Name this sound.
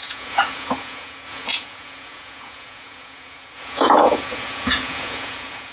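scraper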